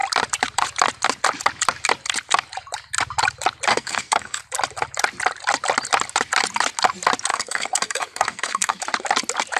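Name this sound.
egg beating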